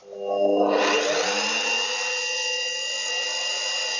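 A click of the rotary main switch, then the Bosch PBD-40 drill press's motor and spindle spin up over about a second and settle into a steady whine, running with no load at about 1,600 rpm.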